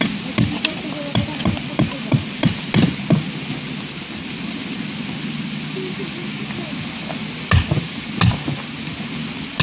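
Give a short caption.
Batoning with an Extrema Ratio Doberman fixed-blade knife.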